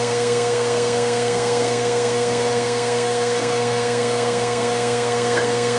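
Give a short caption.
An electric fan motor running steadily: a constant whir with a steady hum.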